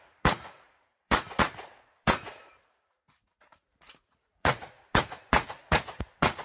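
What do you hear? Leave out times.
Rifle shots fired one at a time in a fast string, each a sharp crack with a short echo.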